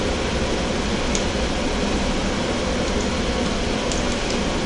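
Steady mechanical hum, like a fan or air-conditioning unit running, with a few faint clicks about a second in and again around four seconds in.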